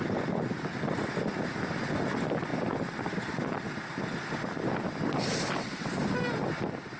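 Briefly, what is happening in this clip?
Workover rig engine running steadily under load while hoisting a casing jack, with scattered metallic knocks and clanks throughout.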